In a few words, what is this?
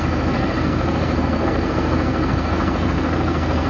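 bus engine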